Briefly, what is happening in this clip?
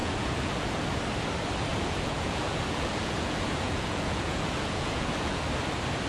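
Steady, loud rush of a waterfall.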